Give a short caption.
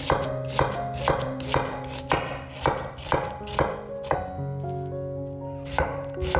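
Chef's knife chopping an onion on a wooden cutting board.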